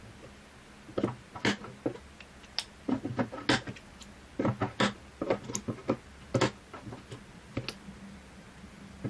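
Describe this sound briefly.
Plastic WAGO TOPJOB S rail-mount terminal blocks being snapped onto and pushed along a TS35 steel DIN rail by hand.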